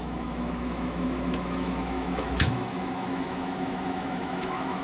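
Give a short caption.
A few sharp clicks of a computer mouse, spaced out.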